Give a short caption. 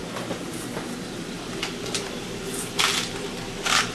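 Himalayan pink salt being ground in a hand-twisted grinder over a pan.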